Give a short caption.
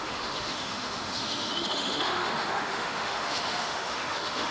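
Small birds chirping in short, rapid trills that recur over and over, over a steady outdoor hiss.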